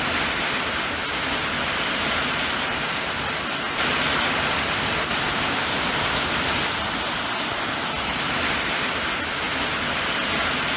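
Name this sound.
rain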